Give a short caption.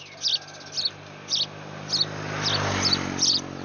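House sparrow nestlings chirping rapidly and persistently from the nest, begging.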